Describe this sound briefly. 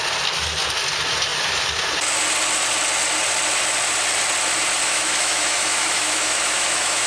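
A John Deere tractor and the harvester it pulls run steadily, engine and machinery together.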